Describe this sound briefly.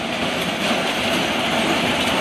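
Darjeeling Himalayan Railway narrow-gauge toy train, hauled by a diesel locomotive, approaching and passing close by: a steady rumble of engine and wheels that grows louder throughout. A few sharp clicks stand out over it.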